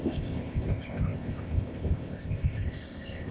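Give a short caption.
Freight cars of a Buffalo & Pittsburgh train rolling past close by: a steady rumble and clatter of wheels on the rails.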